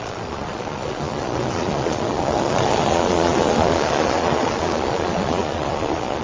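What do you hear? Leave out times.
Ocean waves washing onto a shore, a steady hiss that swells and fades in slow surges.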